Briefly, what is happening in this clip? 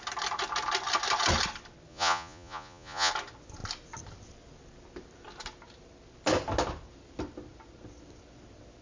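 Instant Pot lid being lifted off and set aside.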